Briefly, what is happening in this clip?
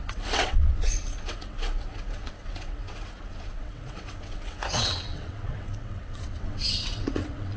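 A crinkly plastic snack bag being handled and banana chips being crunched, heard as a few separate crackles.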